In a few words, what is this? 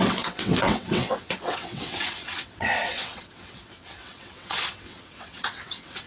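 bubble wrap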